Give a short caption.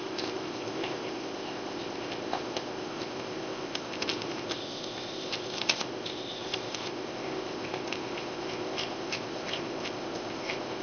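A cat chewing and biting raw baby bok choy: irregular soft crunches and clicks.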